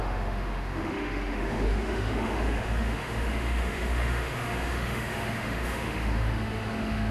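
Red DB Class 642 Desiro diesel multiple unit moving along the platform, its diesel engines running with a steady low rumble that swells and eases a little.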